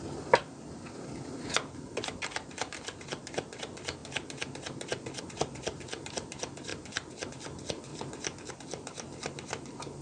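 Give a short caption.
A deck of Lenormand cards shuffled by hand.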